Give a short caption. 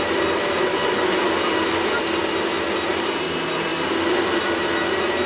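MendelMax 3D printer running mid-print, its stepper motors driving the hot end and bed with a steady hum of several held tones.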